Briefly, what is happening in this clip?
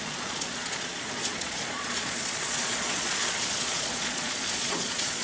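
Eggs sizzling as they fry in a nonstick pan over onion masala, a steady hiss while they are scrambled with a wooden spatula, with scattered light clicks from the spatula.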